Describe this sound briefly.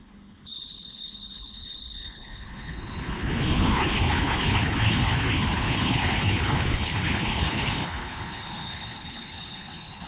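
Electric trains at a main-line station.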